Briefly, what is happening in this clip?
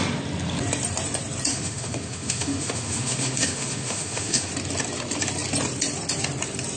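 A spoon stirring fast in a stainless steel bowl of ragi flour and water, clicking and scraping against the bowl's sides and bottom in a quick, continuous rhythm as the flour is dissolved into a lump-free batter.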